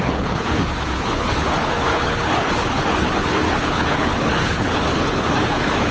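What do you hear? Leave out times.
Steady low rumble of idling emergency vehicles and road traffic, even in level throughout with no sudden sounds.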